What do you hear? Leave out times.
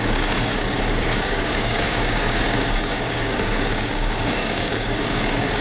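Heng Long 1:16 Challenger 2 RC tank driving: its electric drive motors and gearboxes whir, together with the engine sound from its built-in sound unit.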